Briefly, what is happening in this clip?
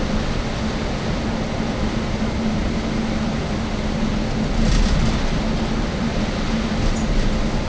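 Steady low rumble of a moving vehicle heard from inside the cabin, with a constant hum throughout.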